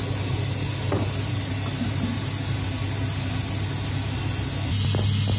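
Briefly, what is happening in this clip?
Steady hiss of steam from a pressure cooker cooking beans and ribs under pressure.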